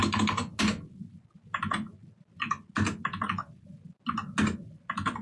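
Typing on a computer keyboard: a quick run of keystrokes in the first second, then short irregular bursts of key presses with pauses between them.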